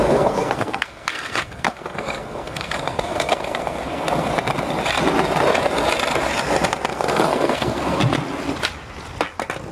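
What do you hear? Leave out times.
Skateboard wheels rolling over smooth plaza pavement in long stretches, broken by sharp clacks of the board popping and landing.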